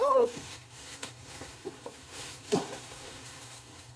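A person's high-pitched excited squeal, held for about a second and rising at its end, followed by plastic bag rustling and one sharp thump about two and a half seconds in.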